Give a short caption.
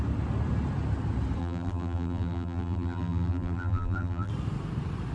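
Wind buffeting the phone microphone on a moving two-wheeler, a loud steady low rumble mixed with the engine and tyre noise of surrounding motorcycle traffic.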